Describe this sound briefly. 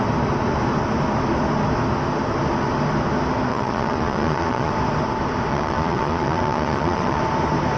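Steady noise of the jet engine and rushing air inside an F-16 fighter's cockpit during aerobatic manoeuvres.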